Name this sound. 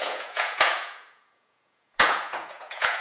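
toy blaster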